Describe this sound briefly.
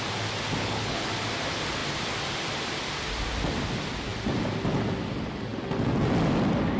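Large fireworks display.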